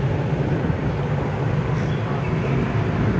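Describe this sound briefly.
Outdoor background sound: a steady low rumble.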